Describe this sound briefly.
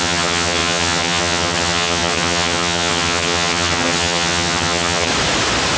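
Kapuzbaşı waterfall's water falling and crashing, a steady, dense rushing noise with no breaks.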